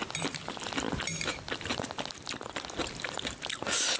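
Close-miked eating: chewing with many small crunches and crackles, and a metal fork clinking and scraping on the plate, a louder crunchy stretch about three and a half seconds in.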